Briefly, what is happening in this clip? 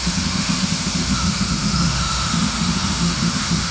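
PlasmaCam CNC plasma cutter torch cutting sheet metal: a loud, steady hissing rush of the plasma arc and air over a low hum.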